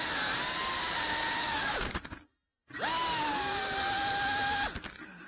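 Cinewhoop FPV drone's brushless motors and ducted propellers whining, the pitch rising and falling with the throttle. The sound cuts out completely for about half a second near the middle, holds a steady whine, drops much quieter for about a second, then climbs back in a steep upward sweep near the end.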